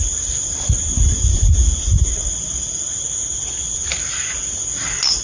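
Steady high-pitched chirring of forest insects, with a few dull low thumps between about a half and two seconds in and a sharp click near the end.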